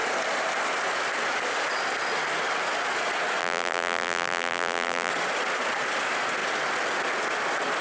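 Audience applauding, a dense and steady sound of many people clapping.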